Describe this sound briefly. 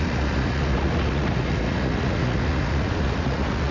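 Motorcycle engine running at road speed, mixed with steady wind and road noise on the bike-mounted camera's microphone.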